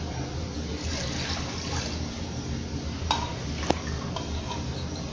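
Coconut milk pouring from a steel vessel into an aluminium pressure cooker of tomato masala, a steady liquid splashing and trickling. Two light metal clinks come near the end.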